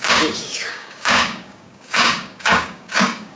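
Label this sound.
knife chopping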